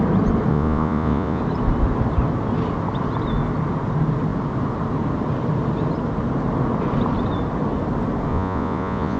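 Steady low rumble of distant traffic, easing slightly after the start, with a few faint short high chirps from a small bird.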